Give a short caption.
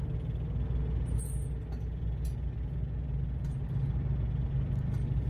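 Steel snow chains clinking and rattling now and then as they are fitted by hand onto a truck's inner dual tire, over a truck engine idling steadily.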